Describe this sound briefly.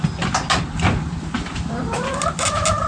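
Backyard chickens calling.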